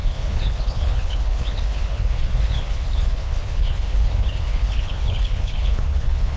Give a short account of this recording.
20:00 Berlin, Buch, Mittelbruch / Torfstich 1